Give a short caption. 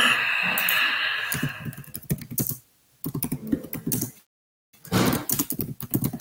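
Typing on a computer keyboard: clusters of quick key clicks in several short runs.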